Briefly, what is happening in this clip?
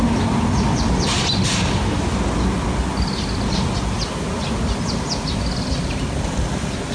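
Outdoor ambience with small birds chirping.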